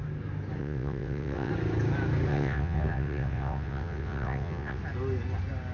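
Indistinct voices of people talking over a steady low hum, which grows a little louder about two seconds in.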